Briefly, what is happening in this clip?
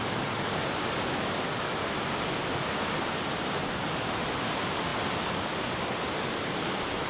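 Fast mountain river rushing close by: a loud, steady wash of water noise that does not change.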